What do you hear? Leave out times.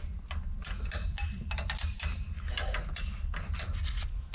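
Irregular metallic clicks and clinks of a hand wrench and gloved hands working on the fuel line fittings of a Cat 3406B diesel cylinder head, over a steady low hum.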